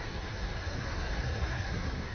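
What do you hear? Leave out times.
Steady rumble of wind on the microphone of a moving bicycle, with city traffic noise beneath it.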